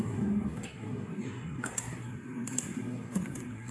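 Computer keyboard keys clicking irregularly as code is typed, over a steady low hum.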